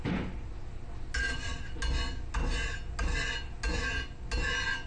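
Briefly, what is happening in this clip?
Stainless slotted turner scraping and tapping across the bottom of a Sori Yanagi iron frying pan as it spreads the oil.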